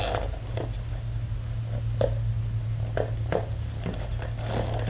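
Small cardboard chip box being turned over and picked at with the fingers to open it: a few sharp clicks and crinkles, over a steady low hum.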